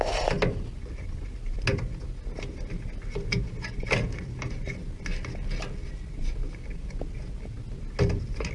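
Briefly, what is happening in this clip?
Hands working wiring and a plastic hose inside a washing machine cabinet.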